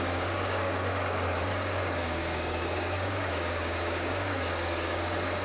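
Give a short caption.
Rottne H20 harvester's 254-hp diesel engine running steadily, a loud deep drone whose low note wavers slightly with load.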